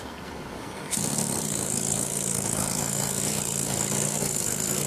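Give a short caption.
Quarter-scale brass Wig-Wag model engine running fast: a steady buzzing hum with a high exhaust hiss.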